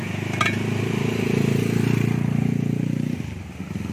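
A motorcycle engine running close by, getting louder and then dropping away about three and a half seconds in. There is a brief metallic clink near the start.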